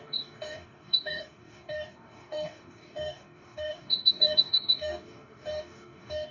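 Veterinary anaesthesia monitor beeping with each heartbeat of the anaesthetised wolf: even, pitched beeps about one and a half a second. Two short runs of rapid, higher beeps come right at the start and about four seconds in.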